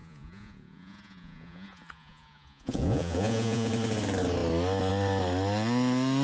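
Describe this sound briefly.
Dirt bike engine running at low revs.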